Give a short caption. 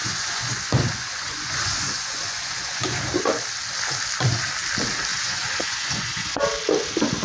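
Sliced onions and diced bacon sizzling steadily in an aluminium frying pan while being sautéed until soft and golden, with a spatula scraping and clicking against the pan as they are stirred.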